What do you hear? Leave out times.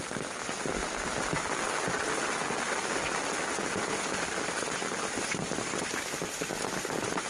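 Heavy rain falling on foliage and wet ground: a steady hiss with many sharp taps of nearby drops.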